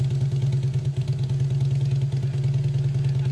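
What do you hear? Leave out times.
An engine idling steadily and low, holding the same speed throughout.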